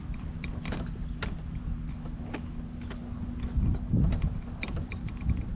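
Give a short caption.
Irregular clicking and rattling from a three-wheeled golf push cart and the clubs in its bag as it is wheeled away across the grass, over low wind rumble on the microphone.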